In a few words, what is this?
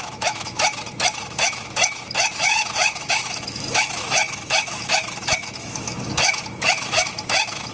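dog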